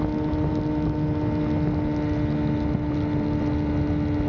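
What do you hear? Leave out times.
Suzuki GSX-R sportbike's engine running at a steady cruising speed, holding one even note, with wind rushing over the microphone.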